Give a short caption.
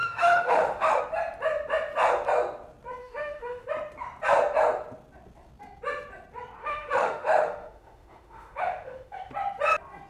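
Puppies yapping and yipping in repeated bursts of short, high-pitched calls.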